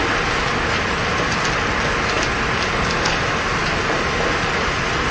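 Steady background hiss with a faint low hum: the room tone of a recorded lecture, with no one speaking.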